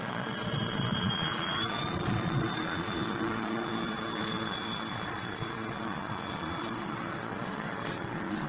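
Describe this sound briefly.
Electric brushless motor and propeller of a 1700 mm FMS Corsair RC warbird in flight: a steady propeller hum with a thin high motor whine.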